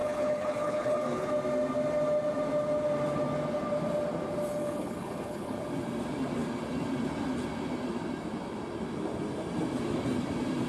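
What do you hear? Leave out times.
ÖBB class 1116 Taurus electric locomotive and its double-deck coaches rolling slowly past.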